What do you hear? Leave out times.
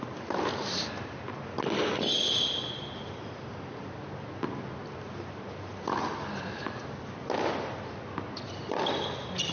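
Tennis ball struck back and forth with rackets in a baseline rally on a hard court.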